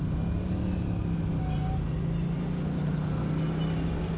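Italika DT 125 motorcycle's single-cylinder four-stroke engine running at a steady pitch while riding, with low wind rumble on the microphone.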